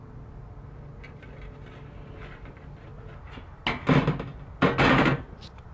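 Hand-held aviation tin snips cutting a small piece of thin sheet steel: light clicks at first, then two loud crunching cuts about four and five seconds in.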